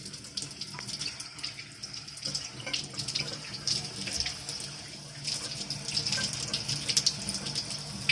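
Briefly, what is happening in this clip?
Kitchen tap running into a stainless steel sink while raw chicken is rinsed and rubbed by hand under the stream, with irregular splashes of water off the meat and hands.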